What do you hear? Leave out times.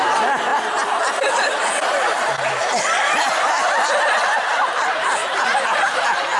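A large audience laughing and chattering at once, a steady mass of many overlapping voices.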